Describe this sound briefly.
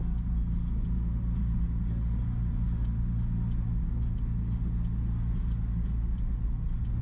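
A JAC truck's engine running under way, a steady low drone with road noise.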